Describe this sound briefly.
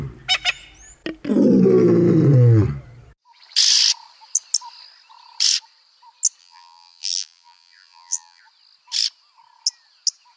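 Yellow-billed oxpeckers calling.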